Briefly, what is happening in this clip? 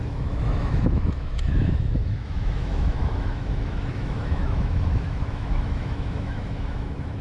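Strong wind buffeting the microphone in a dense low rumble.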